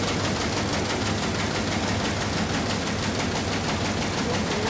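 Kern 3500 Silverline high-speed envelope-inserting machine running at full speed: a loud, fast, even mechanical clatter of its feeder and inserting mechanisms.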